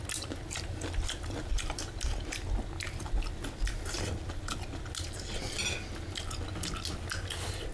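Cutlery clinking against dishes in many short, irregular clicks, with chewing while someone eats.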